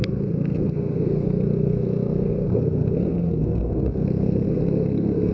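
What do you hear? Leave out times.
Yamaha Factor 150's single-cylinder four-stroke engine running under throttle while riding through a road tunnel, its engine note rising and falling with the throttle and echoing off the tunnel walls.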